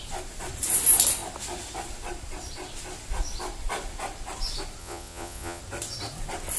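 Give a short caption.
Saint Bernard panting steadily and rhythmically.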